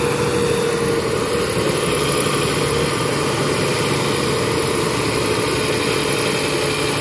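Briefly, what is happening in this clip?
Heavy diesel engines of a Case Steiger tractor pulling two K-Tec scraper pans and a Cat D8 dozer push-loading the rear pan, with a steady engine drone.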